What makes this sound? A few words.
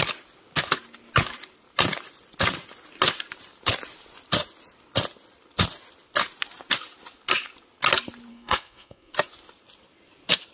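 hoe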